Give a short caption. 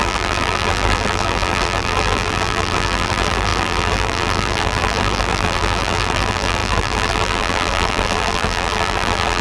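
Military jeep's freshly rebuilt engine idling on its first run after a top-end rebuild with new valves.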